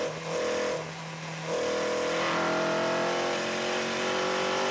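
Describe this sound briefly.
Seven-style open-cockpit race car's engine heard on board under load at high speed.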